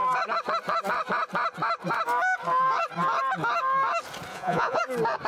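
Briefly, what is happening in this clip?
A large flock of geese calling, with many honks overlapping in a constant clamour.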